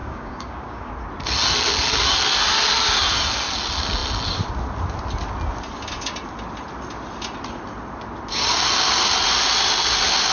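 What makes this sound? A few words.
pole saw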